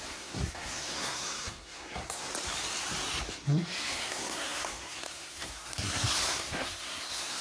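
A few soft footsteps and scuffs in a quiet room, with a faint hiss between them.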